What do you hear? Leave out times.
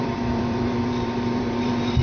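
Roasted coffee beans stirred by hand on a ceramic plate.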